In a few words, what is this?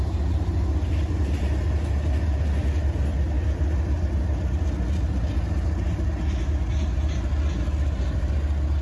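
diesel locomotive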